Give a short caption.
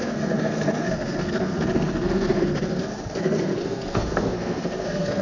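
Axial SCX10 III RC rock crawler's 2300kv brushless motor and geared drivetrain whining as it creeps over rock. The pitch rises and falls with the throttle, with a few sharp knocks as the tyres and chassis meet stone.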